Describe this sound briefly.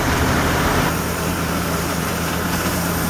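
Model trains running on track.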